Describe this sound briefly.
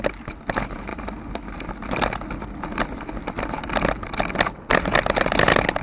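Rattling and knocking of a body-mounted sports camera jolted over a rough, potholed road while riding, over steady wind and rolling noise.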